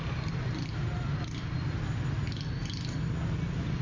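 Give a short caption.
Busy street traffic noise: a loud, steady low rumble of passing vehicles and auto-rickshaw engines, with a few faint clicks and knocks.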